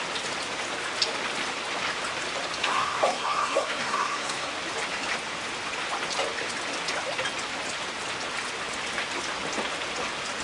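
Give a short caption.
Steady rain falling, with many individual drops ticking sharply on nearby surfaces.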